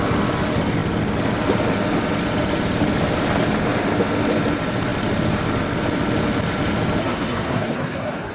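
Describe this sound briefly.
Steady mechanical running of a powered fishing reel hauling in line on a boat.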